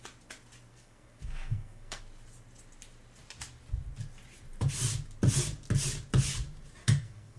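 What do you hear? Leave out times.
Sleeved trading cards being handled in gloved hands.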